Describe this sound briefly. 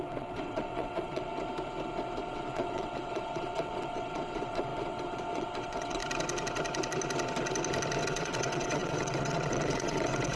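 Bench drill press motor running while the bit grinds against a small metal fitting held in pliers. The bit barely cuts: the part is a little hard to drill, too hard for the ordinary bit.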